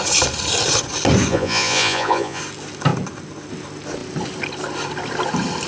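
Oars working a rowboat: faint water swishing and trickling off the blades, with one sharp knock about a second in and a couple of fainter knocks after it.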